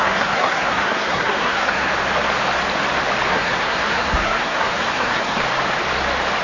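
Steady rushing of a flowing forest stream.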